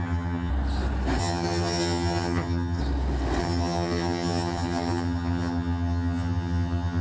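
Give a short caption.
Kobelco SK210LC-9 excavator's diesel engine running loudly and steadily under hydraulic load as the machine is operated.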